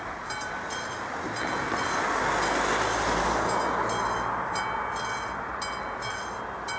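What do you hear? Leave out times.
Classic mechanical warning bell of an AŽD 71 level-crossing signal ringing in steady, evenly spaced strokes, warning that a train is approaching.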